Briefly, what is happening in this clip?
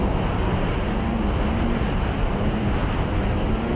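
Speedwerx-supercharged Arctic Cat M8000 snowmobile's two-stroke twin engine running under throttle, loud and steady, its pitch rising and falling as the rider accelerates and eases off.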